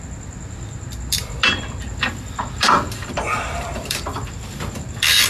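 Scattered metallic clicks and clinks of a hand wrench and loose bolts being handled while unbolting a truck's front bumper bracket, the loudest a little under three seconds in, with a short rasping burst near the end.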